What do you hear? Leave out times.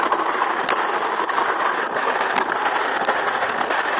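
Sled running down a concrete alpine slide track: a steady rushing scrape.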